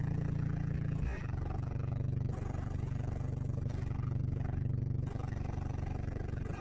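Two 12-inch Crack Audio subwoofers playing deep, sustained bass notes inside the car cabin, the notes shifting every second or two.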